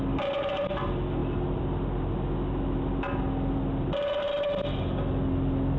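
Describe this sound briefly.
Mini excavator's diesel engine running under hydraulic load, a steady drone with a higher whine coming and going a few times as the boom and bucket push on the pipe.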